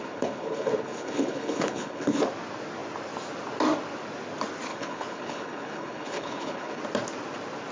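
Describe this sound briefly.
Cardboard packaging being handled and opened: an inner box slid out of its sleeve and its flaps and contents moved. Scattered taps, scrapes and rustles.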